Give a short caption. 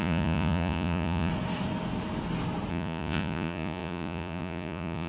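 Low, steady room rumble with a couple of faint ticks.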